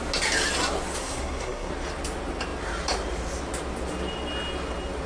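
A few scattered light clicks and knocks of a metal spoon against the cooking pot, over a steady low hum. A brief faint high tone sounds about three and a half seconds in.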